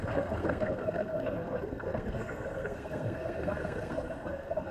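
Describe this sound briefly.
Muffled underwater noise picked up by a camera in its waterproof housing.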